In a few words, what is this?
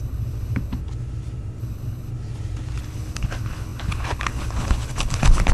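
plastic bag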